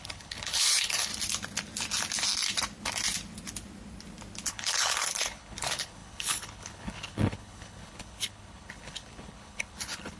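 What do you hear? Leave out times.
Foil booster-pack wrapper of Pokémon cards being torn open and crinkled, in several rustling tears.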